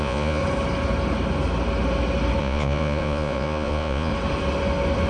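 Steady machinery hum over a low rumble, with one faint click about halfway through.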